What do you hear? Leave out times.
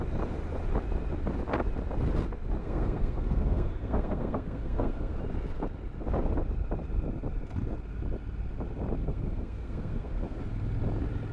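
Wind buffeting the microphone of a Honda NC750X motorcycle under way, with the bike's parallel-twin engine running beneath it.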